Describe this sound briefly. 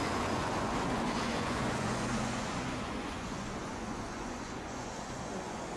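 Road traffic at a city street intersection.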